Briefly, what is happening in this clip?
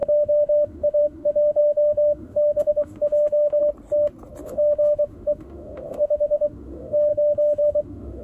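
Morse code (CW) from an Icom IC-705 transceiver on the 28 MHz band: a single steady mid-pitched tone keyed on and off in dots and dashes, carrying a CQ call, the operator's answer and the other station's 'GE 599 BK' reply.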